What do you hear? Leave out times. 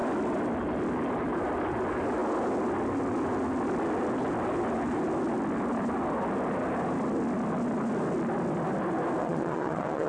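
Loud, steady jet noise from a Dassault Rafale fighter's twin Snecma M88 engines during a display pass.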